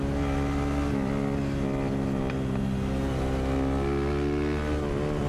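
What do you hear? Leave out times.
Honda 160 single-cylinder motorcycle engine heard from the rider's seat, pulling steadily under throttle at road speed. Its pitch climbs slowly, with a few brief dips where it is shifted up a gear.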